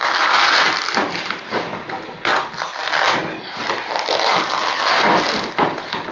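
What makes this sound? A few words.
plastic film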